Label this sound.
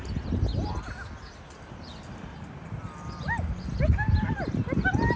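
dog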